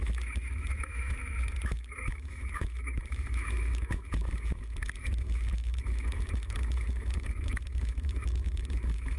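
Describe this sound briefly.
Wind buffeting the microphone of a mountain bike's action camera on a fast descent, a loud steady rumble, with the bike's tyres on dirt and frequent rattles and knocks as it runs over bumps and roots.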